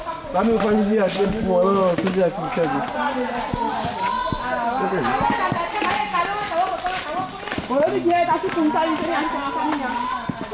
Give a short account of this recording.
maisakriki - women walking to their fields. They are educated in better ways to grow crops and save the forest (instead of slash and burn)